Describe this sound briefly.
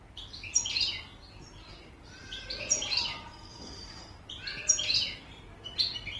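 European goldfinch singing in its cage.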